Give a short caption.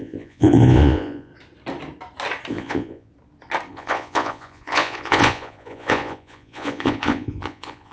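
Marantz Model 1810 cassette deck's piano-key transport buttons and cassette door clicking and clunking: keys pressed, the door opened, a cassette put in and the door pushed shut. A series of separate clicks and knocks with several heavier clunks among them.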